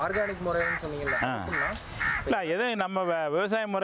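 A man speaking, with short bird calls repeating about every half second in the background over the first two and a half seconds.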